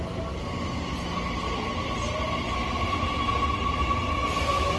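JR Kyushu stainless-steel electric commuter train pulling out of a platform: traction motor whine climbing in pitch and getting louder as it gathers speed, over wheel and rail rumble.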